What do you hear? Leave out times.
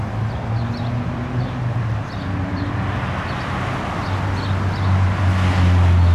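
Melbourne SW6-class W class electric tram running on the tramway.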